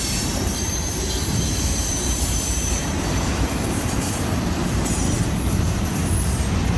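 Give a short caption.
Freight cars of a long manifest train rolling past continuously, wheels squealing in thin high tones over the steady rumble, with wind buffeting the microphone. Heard through a phone recording from inside a parked car.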